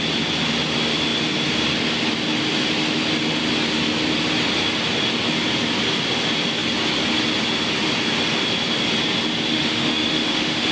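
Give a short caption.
Twin piston engines and propellers of a light twin running steadily at high power in the climb-out after a go-around, heard inside the cabin as an even drone with a thin high whine above it.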